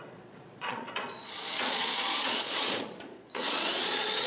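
Cordless drill driving a sheet-metal screw through a patch panel into a rusted fender, after a couple of clicks. The drill runs in two short bursts, then runs steadily from about three and a half seconds in.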